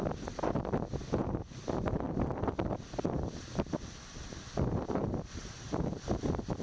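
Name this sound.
wind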